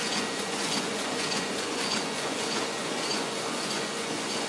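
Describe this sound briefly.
MAN Roland 200 sheet-fed offset printing press running at speed, feeding and printing sheets: a steady mechanical running noise with a fast, regular clacking beat and a steady hum.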